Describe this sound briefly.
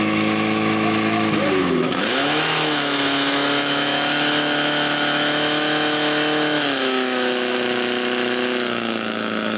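A portable fire-pump engine running hard at high revs, driving water through the hoses.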